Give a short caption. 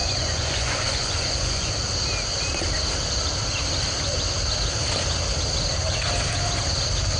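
Steady chorus of insects: a continuous high-pitched shrill that does not let up, with a low rumble underneath.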